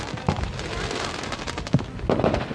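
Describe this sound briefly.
Consumer fireworks firing: scattered pops and bangs over a faint crackling hiss.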